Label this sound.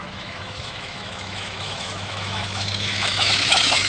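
RC toy motorcycle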